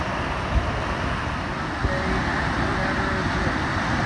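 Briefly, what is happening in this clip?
Small waves breaking and washing up on a sandy beach: a steady rushing noise with a low rumble underneath.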